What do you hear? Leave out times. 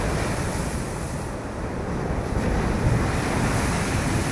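Sea waves breaking and spraying over shoreline rocks, a continuous wash of surf, with wind buffeting the microphone.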